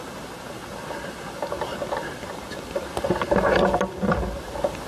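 Footsteps and rustling through dry grass, with clothing and gear brushing against a body-worn camera, building to a burst of handling noise with one sharp knock about four seconds in.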